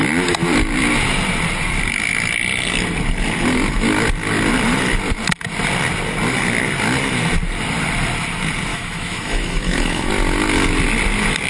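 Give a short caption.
MX1 motocross bike engine at race pace, revving up and falling back again and again through corners and straights, heard close from the rider's helmet camera.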